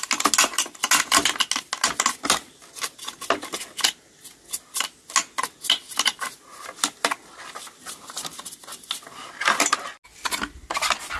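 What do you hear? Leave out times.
A stiff paintbrush scrubbing dirt off a chainsaw's engine and cylinder cooling fins, in scratchy spells with scattered clicks and taps of plastic and metal parts being handled.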